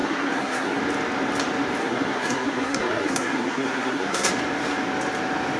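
Raw ground chicken being patted and pressed into a patty between the hands: a series of faint, soft wet squishes over a steady background hum.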